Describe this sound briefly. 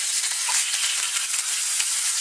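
Chicken pieces sizzling as they shallow-fry in a little hot oil in a frying pan. The sizzle starts suddenly as the first piece goes in and carries on as a steady hiss while more pieces are added.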